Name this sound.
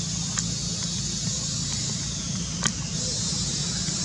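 vehicle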